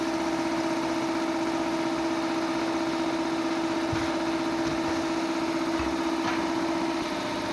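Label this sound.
motor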